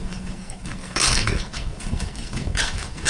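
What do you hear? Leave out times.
Leaves of a white cabbage being pulled off the head by hand, with irregular crisp crackles as they tear away, a few louder than the rest.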